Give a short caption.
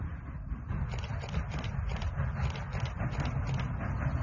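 Chesapeake and Ohio No. 1309, a 2-6-6-2 compound Mallet steam locomotive, working hard in the distance.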